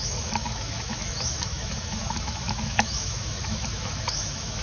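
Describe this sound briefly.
Forest ambience.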